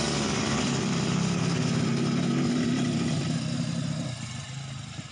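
Backpack brush cutter's small engine running steadily at working speed while its cutting head trims shrubs and grass in a planter. The engine sound grows steadily quieter over the last couple of seconds.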